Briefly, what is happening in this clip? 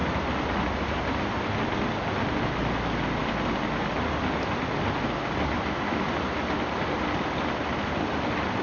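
Steady rain falling on leaves and surfaces, an even continuous hiss.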